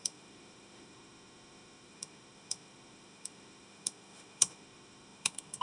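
Computer mouse clicking: a quick run of four clicks near the start, then single clicks scattered every half second or so, the loudest about four and a half seconds in. Piano playback notes begin just before the end.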